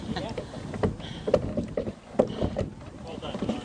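Sculling boat under way: several sharp knocks from the oars and their gates over the rush of water along the hull as the sculler takes strokes.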